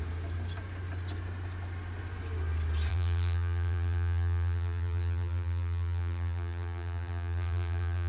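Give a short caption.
Diesel engine of heavy earthmoving machinery running steadily with a deep hum.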